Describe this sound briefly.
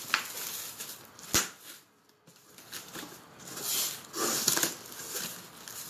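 Black plastic wrapping being torn and crumpled off a cardboard parcel by hand, with cardboard flaps rustling as the box is opened. The rustles come irregularly.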